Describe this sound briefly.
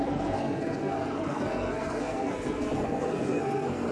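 Wood pellet production machinery running: a pellet mill with screw and belt conveyors giving a steady mechanical hum and whir with several held tones.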